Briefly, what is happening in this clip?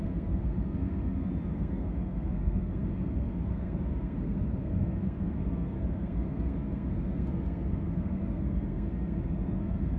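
Airbus A321 cabin noise while taxiing: a steady low drone and rumble from the engines at low thrust, heard from inside the cabin.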